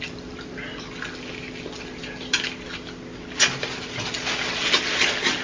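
Mouth sounds of people eating fried chicken drumsticks: wet smacking, chewing and small crunches, sparse at first and more frequent in the second half. A faint steady hum runs beneath.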